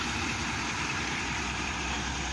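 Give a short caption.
Pakistan Railways ZCU-30 diesel-electric locomotive running close by, a steady heavy engine drone with a strong low hum.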